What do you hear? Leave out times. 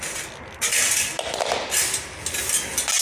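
Aviation tin snips cutting a galvanized steel drywall profile, with light metallic clinks and rattles as the metal is handled.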